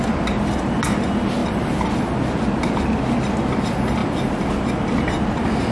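Low room tone with a few faint, irregular clicks and taps from hexagonal glass mirror tiles being handled and pressed onto a wall; one sharper click about half a second in.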